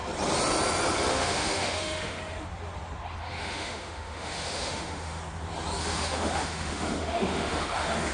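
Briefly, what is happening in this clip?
Typhon RC buggy on a 3S LiPo.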